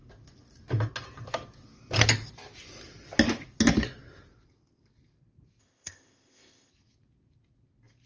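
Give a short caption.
Plastic electrical connector of a brake pad wear sensor harness being worked loose by hand: a run of clicks and rattles from the housing and its release tab.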